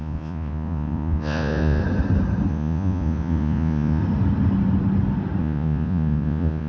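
Hong Kong Light Rail Phase V two-car train passing close by on street track: a steady low rumble of its running gear, with a sudden hiss about one and a half seconds in that fades over a second or so.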